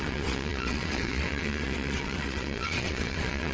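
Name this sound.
freight train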